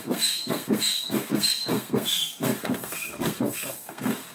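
Air pump inflating an inflatable boat: regular pump strokes about two a second, each a rush of air with a short high squeak, stopping shortly before the end.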